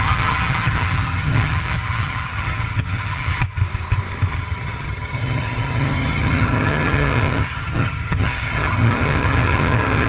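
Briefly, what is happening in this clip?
2001 Suzuki RM250 single-cylinder two-stroke motocross engine revving hard and falling off through the gears.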